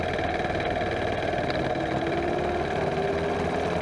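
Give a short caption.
Mini bike's small single-cylinder engine running as the bike rides along.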